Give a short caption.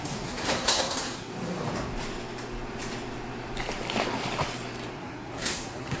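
Kitchen handling noises: scattered knocks and clatters of dishes and cupboards.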